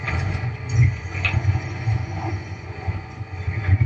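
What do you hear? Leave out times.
Engine of a brush-clearing machine running steady under load, a low rumble heard from inside the operator's cab. Brief rattles and clicks are scattered through it.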